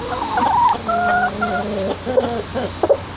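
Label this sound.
chicken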